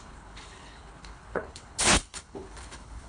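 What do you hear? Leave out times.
Compressed-air blow gun hissing loudly in three blasts.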